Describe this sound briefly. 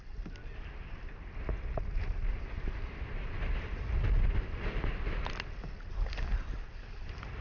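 Kayak paddling through choppy swells: water splashing against the bow and paddle blades in uneven surges, with wind buffeting the microphone and now and then a sharp click or knock.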